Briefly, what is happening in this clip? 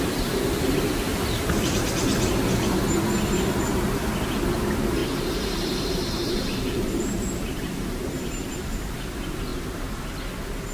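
Looped outdoor ambience: short high chirps and buzzes over a steady low hum.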